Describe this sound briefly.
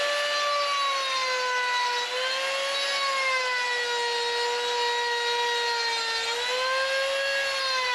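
Small corded high-speed power carving tool whining as it grinds wood, its pitch dipping and recovering as it bites into the carving.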